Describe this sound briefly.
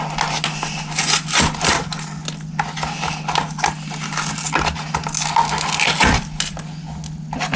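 A cardboard product box being torn open by hand: irregular ripping and crinkling of card and paper, in fits and starts.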